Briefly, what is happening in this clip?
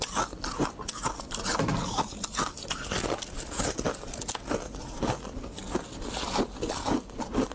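Soft freezer frost being bitten and chewed close to the microphone: dense, irregular crunching and crackling, with a faint steady low hum underneath.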